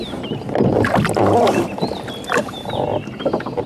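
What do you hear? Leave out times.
Oar strokes in lake water beside a rowboat.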